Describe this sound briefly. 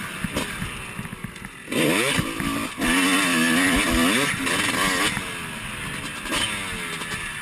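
Dirt bike engine revving hard as it is ridden at speed, its pitch climbing and dropping back over and over.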